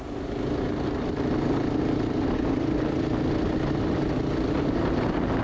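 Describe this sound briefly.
Kawasaki KLR650's single-cylinder four-stroke engine running under steady throttle.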